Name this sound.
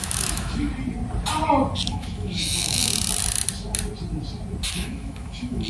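crafting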